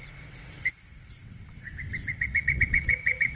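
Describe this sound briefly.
Outdoor wildlife chorus.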